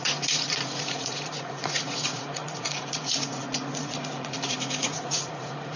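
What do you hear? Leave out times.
Thick cardboard handled by hand: cut-out shapes pressed and popped out of a cardboard sheet, giving irregular sharp snaps, crackles and scrapes.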